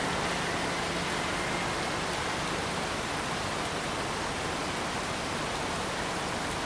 Thunderstorm
Zoom H2n Spatial audio
Nantou County, Puli Township, 桃米巷33-1號